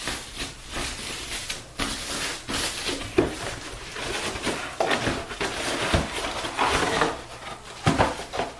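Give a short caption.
Plastic packaging bags crinkling and rustling in irregular bursts as they are handled and a bagged cable is pulled out of a cardboard box.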